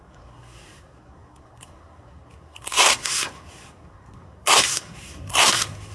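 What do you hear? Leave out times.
Knife slicing through a foam pool noodle.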